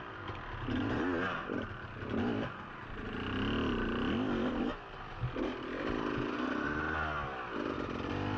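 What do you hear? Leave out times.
A Beta enduro dirt bike's engine revving up and down continuously as it is ridden over rough, rocky ground, with several hard bursts of throttle, and the bike clattering and knocking over the rocks.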